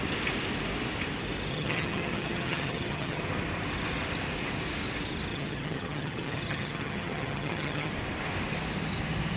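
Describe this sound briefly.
Steady low outdoor rumble, like distant traffic, with no distinct sounds standing out.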